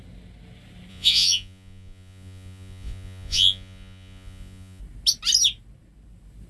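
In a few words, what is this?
hybrid finch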